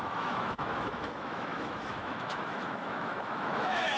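Steady, loud city street traffic noise, with a momentary dropout just under a second in.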